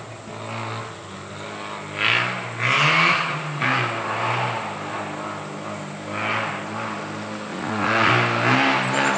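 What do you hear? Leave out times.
Mazda RX-7 rally car's rotary engine revving up and easing off again and again as it is driven hard around a dirt course.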